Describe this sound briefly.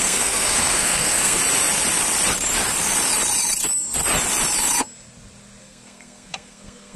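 Homemade key cutting machine's small 12-volt DC motor driving a cutting wheel through a brass key blank: a loud grinding with a high, wavering whine as the key is fed along.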